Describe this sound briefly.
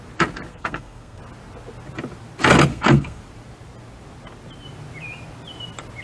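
Cordless drill driving screws.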